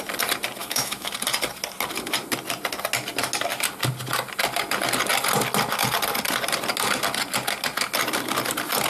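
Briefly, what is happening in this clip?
Typing on a Cherry G83-6105 (RS 6000 M) membrane keyboard.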